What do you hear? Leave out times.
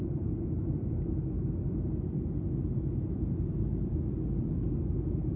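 Cabin noise of a jet airliner in flight: a steady, even low rumble of engines and rushing air.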